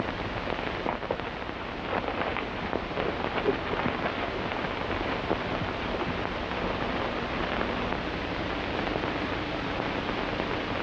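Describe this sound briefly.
Steady crackling hiss with scattered irregular clicks, the surface noise of a 1929 optical soundtrack.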